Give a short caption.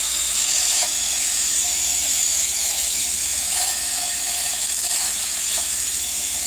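Rotary three-head electric shaver running with a steady buzz while it is pressed and moved through beard stubble on a man's chin.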